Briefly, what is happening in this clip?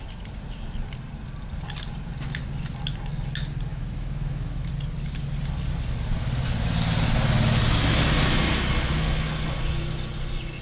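Kitten crunching dry kibble from a plastic tub: scattered sharp crunches and clicks.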